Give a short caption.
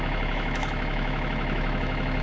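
Sub-compact tractor's diesel engine running as it tows a tipping trailer.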